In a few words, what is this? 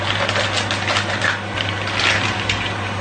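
kitchen appliance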